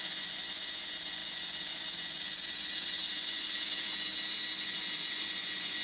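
An HP MAP3367NC 10,000 RPM SCSI hard drive running with its lid off: a steady, high-pitched whine of several tones from the spindle motor and spinning platters. There are no head seek clicks; the owner suspects the drive's controller board, and possibly the motor bearings, are defective.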